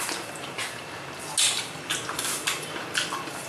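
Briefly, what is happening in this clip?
Wet eating sounds from people eating crab with their hands: irregular lip smacks, sucking and short clicks.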